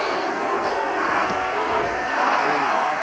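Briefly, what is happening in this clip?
Stadium crowd noise, a steady din of many voices, with single voices rising out of it now and then.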